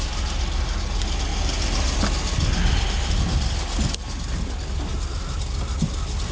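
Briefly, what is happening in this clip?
Starter cranking the long-parked 1949 Plymouth's flathead six-cylinder engine.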